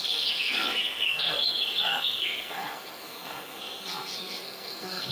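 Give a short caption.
A background chorus of many birds, with overlapping high chirps, whistles and warbles.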